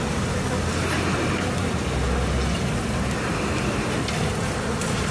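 Honey bees buzzing faintly around an open hive, with a few light clicks from handling.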